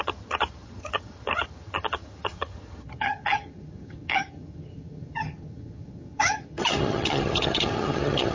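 Cats chattering and chirping: quick runs of short clicks mixed with brief chirps that slide up or down in pitch, the excited call of a cat watching prey it cannot reach.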